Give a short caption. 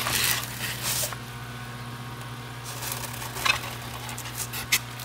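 Handling noise around a foam incubator and plastic egg tray.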